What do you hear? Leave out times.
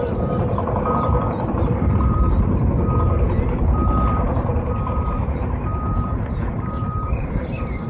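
Wind buffeting the microphone in gusts, with small birds chirping.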